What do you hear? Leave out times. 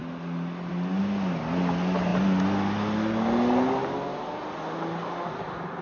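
Lamborghini Reventon Roadster's V12 engine idling steadily.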